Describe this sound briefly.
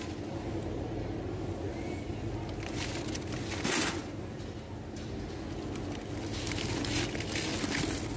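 Plastic-wrapped multipacks of bottled water being dropped into a metal shopping trolley.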